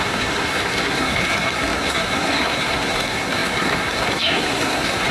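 Steady outdoor background noise like distant traffic, with two short high-pitched chirps, one just after the start and one about four and a half seconds in.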